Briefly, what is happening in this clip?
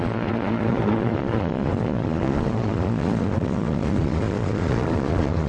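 Jet engine noise from a formation of U.S. Air Force Thunderbirds F-16 fighters flying overhead, a loud, steady rumble.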